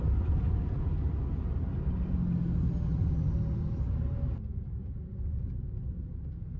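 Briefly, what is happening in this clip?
Pickup truck engine accelerating.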